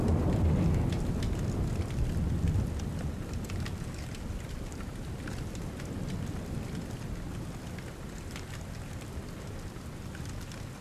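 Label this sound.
rain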